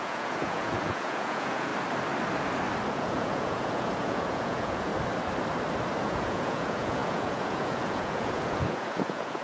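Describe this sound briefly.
Steady rushing of shallow river water flowing over riffles and a low weir step, with some wind buffeting the microphone.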